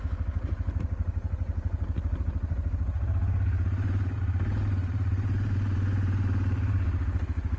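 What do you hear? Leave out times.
ATV engine running steadily at low speed.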